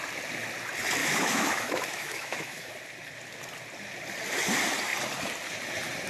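Small waves of Lake Superior washing onto the shore. The wash swells twice, about three seconds apart.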